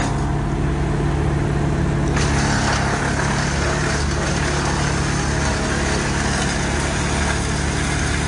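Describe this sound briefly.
Tow-behind brush chipper's engine running steadily at high speed.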